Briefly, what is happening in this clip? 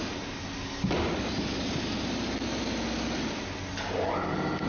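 CNC router spindle running with a steady whine.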